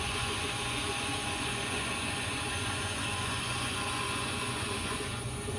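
Bandsaw running and cutting through a thick block of wood: a steady mechanical rumble and whine with the rasp of the blade in the wood, the higher cutting noise easing slightly about five seconds in.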